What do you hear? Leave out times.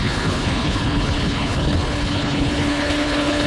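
Inline-four sportbike engine running hard at high revs, heard onboard with heavy wind noise over the microphone.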